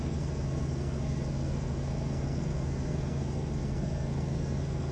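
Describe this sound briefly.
Helicopter in flight: a loud, steady drone with a strong low hum that does not change.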